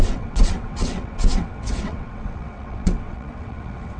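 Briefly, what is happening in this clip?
Kitchen knife peeling a large daikon radish, a soft steady scraping.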